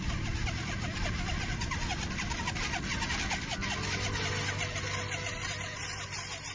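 MN-D90 1:12 RC crawler, fitted with a used 390 brushed motor and a Pangolin gearbox, whirring as it drives over dirt; a steadier hum comes in about four seconds in as it draws closer.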